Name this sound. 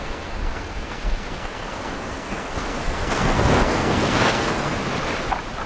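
surf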